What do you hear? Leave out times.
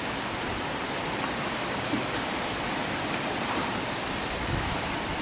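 Torrential rain pouring down, a steady dense hiss with no letup.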